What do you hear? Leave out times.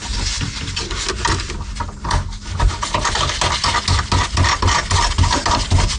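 Metal tools and tap parts being handled while a mixer tap is worked on: scattered clicks, clinks, knocks and scraping.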